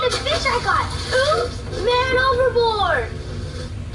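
High-pitched children's voices talking and calling out, with rising and falling pitch; the words are not clear.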